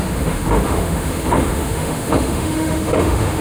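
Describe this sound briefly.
Hitachi escalator running downward.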